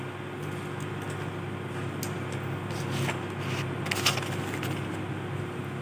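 A steady low hum runs throughout. Over it come light rustles and clicks from a shoulder bag and its plastic mailer being handled, mostly between two and four and a half seconds in.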